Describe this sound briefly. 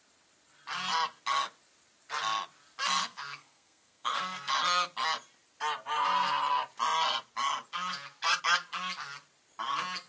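White Chinese geese honking in loud, rapid runs of calls, broken by a couple of brief pauses.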